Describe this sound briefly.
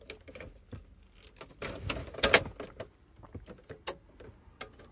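Clicks, knocks and scraping as a VW Touareg's factory radio, a metal-cased unit, is unlocked with metal removal keys and pulled out of the dashboard. There are sharp knocks.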